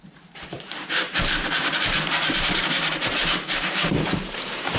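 Packaging rustling and rubbing as a polystyrene foam block is worked loose from inside a cardboard box, starting about a second in as dense crackling, with a soft knock near the end.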